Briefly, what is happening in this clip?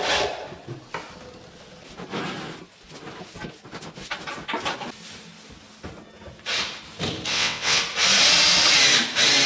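Cordless drill-driver driving screws to fix a built-in dishwasher under the worktop. It runs in two spells.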